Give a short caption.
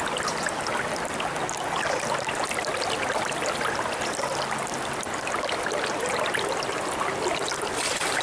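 River riffle flowing steadily around the legs of a tripod standing in the current.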